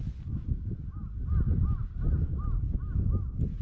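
Wind rumbling on the microphone, with a quick run of short, squeaky, arched chirps, about three a second, starting about a second in and stopping near the end.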